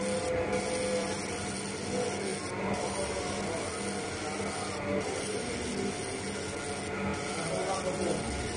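Laser marking machine engraving numbers onto a row of bird leg rings, running with a steady hum.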